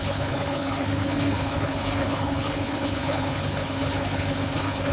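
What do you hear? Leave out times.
2013 Jeep Grand Cherokee engine idling steadily, heard from behind the vehicle at the tailpipe.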